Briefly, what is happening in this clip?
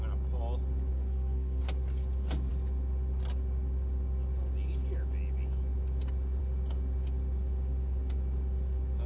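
An engine running steadily with a low drone, and a few sharp metal clinks from hands and tools on the corn head's row-unit gathering chains.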